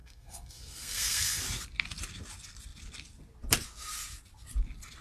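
Handling of trading cards and a plastic cello pack wrapper: a papery, crinkly rustle lasting about a second, then a single sharp click a little before four seconds in.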